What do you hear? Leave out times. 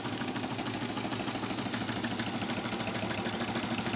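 Homemade two-cylinder Stirling engine running at speed, its rods and linkages clattering in a rapid, steady rhythm over the steady hiss of its gas burners.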